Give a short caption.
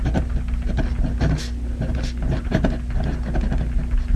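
Pen writing on paper: faint, quick, irregular scratching strokes as words are written out, over a low steady hum.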